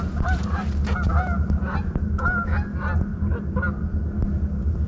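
A flock of geese honking repeatedly, many short calls overlapping. Several sharp clicks cut through, the loudest about half a second in and again near the end, over a steady low rumble.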